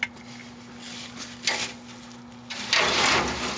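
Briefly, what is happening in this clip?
Microwave oven running with a steady hum, sped up threefold.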